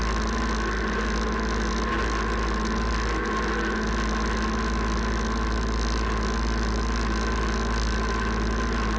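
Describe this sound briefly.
Kubota tractor engine running steadily at an even speed, loud and close, while pulling a chain harrow across a field.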